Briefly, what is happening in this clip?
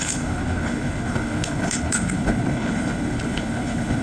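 Small hard-plastic toy accessories clicking and tapping as they are handled.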